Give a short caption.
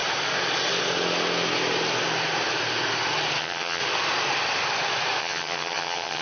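Steady outdoor forest background noise with a thin high steady tone.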